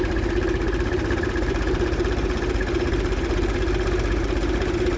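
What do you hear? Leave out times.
Swaraj 735 FE tractor's diesel engine running steadily under heavy load, straining to pull a loaded trolley out of deep sand.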